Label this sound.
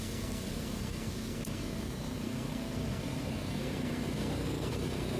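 vehicle engine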